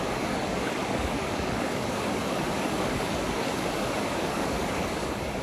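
Small, gentle sea waves washing over shallow water at the shoreline, an even steady hiss of surf.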